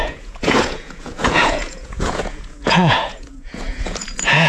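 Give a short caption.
A runner's hard, panting breaths and steps on rock while scrambling up a steep rocky ridge.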